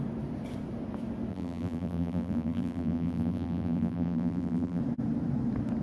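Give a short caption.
Cabin noise of a Class 710 electric multiple unit under way: a steady hum over the running rumble.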